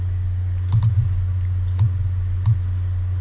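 Computer mouse clicks: a quick double click about half a second in, then two single clicks, over a steady low electrical hum.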